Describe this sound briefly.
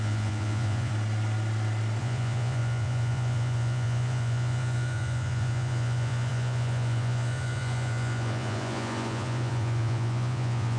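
1969 Mercury Cougar's V8 engine idling steadily.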